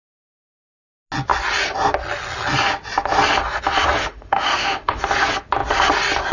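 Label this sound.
chalk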